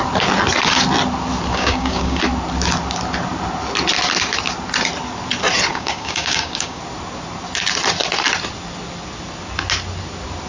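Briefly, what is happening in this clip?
Packaging unwrapped by hand.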